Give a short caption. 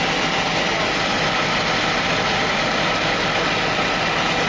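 Large belt-driven band sawmill running steadily, its blade sawing through a squared teak log, a continuous dense machine noise.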